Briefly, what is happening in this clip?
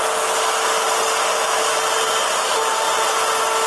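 Router in a Tianli mortising jig running at full speed while an 8 mm bit cuts a mortise in plywood, a loud, steady motor noise with a steady whine.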